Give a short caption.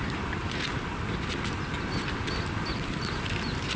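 Irregular sharp cracks and snaps of dry wood: a small campfire crackling as it is tended and fed with sticks.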